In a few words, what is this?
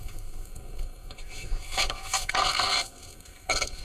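knife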